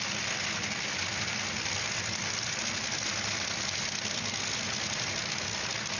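Top fuel dragster's supercharged nitromethane V8 running, a loud, steady, crackling rumble heard from the grandstand.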